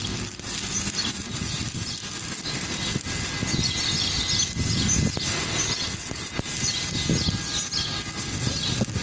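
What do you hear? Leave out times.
Stick (shielded metal arc) welding arc crackling steadily as an electrode is run along a weld.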